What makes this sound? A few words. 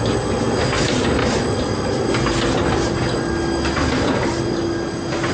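bookbinding machine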